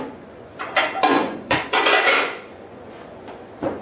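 Dishes clattering and knocking together in a lower kitchen cabinet as a glass baking dish is pulled out. There is a quick run of clatters over the first two and a half seconds, then it goes quieter, with one small knock near the end.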